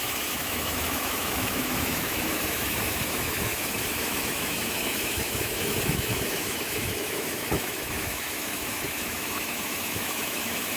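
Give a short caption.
Chicken in a thick chili sauce simmering in a wok, a steady hiss and bubbling.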